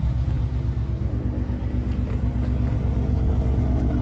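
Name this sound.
truck engine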